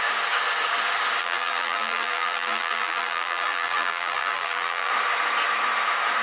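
HO-scale model diesel locomotives running past, a steady whirring of their small electric motors and metal wheels on the rails.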